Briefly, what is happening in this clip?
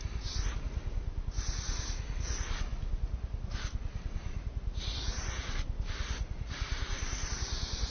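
Aerosol spray-paint can hissing, first in short bursts.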